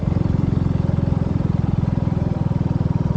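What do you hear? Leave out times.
A motor vehicle's engine running steadily while travelling.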